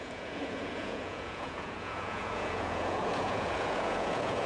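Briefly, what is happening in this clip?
Single-car Kyoto Tango Railway diesel railcar passing, its engine and wheels on the rails growing steadily louder as it approaches and runs onto a steel girder bridge.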